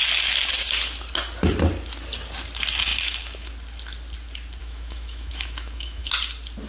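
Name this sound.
kibble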